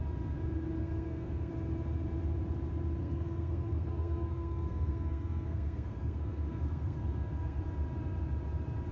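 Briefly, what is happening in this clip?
Cabin sound of a Mercedes-Benz 2442 coach under way: a steady low rumble of engine and road.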